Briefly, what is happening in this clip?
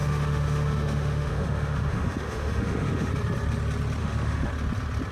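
Diesel engine of a Kubota DC-70 tracked combine harvester running.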